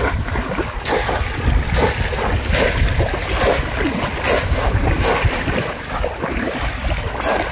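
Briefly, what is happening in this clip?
Repeated, irregular water splashing as bamboo polo basket traps are thrust down into shallow pond water again and again, two traps working at once.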